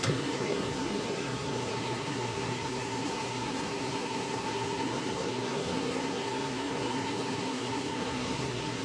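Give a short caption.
Chassis dynamometer rollers spun by the dyno's motor at about 31 mph during a coast-down calibration.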